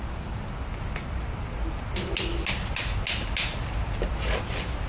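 Farrier's hammer striking during the shoeing of a horse's hoof: five quick, sharp taps about a third of a second apart, starting about two seconds in.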